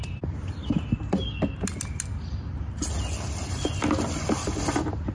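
Garden hose spray nozzle spraying water into an emptied plastic duck waterer to rinse out stuck food and dirt, a steady hiss lasting about two seconds from a little past halfway. Before it, several sharp knocks and clatters of the plastic waterer being handled.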